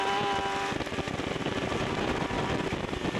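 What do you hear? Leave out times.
Kawasaki ZX-6R's inline-four engine at racing pace, heard from onboard.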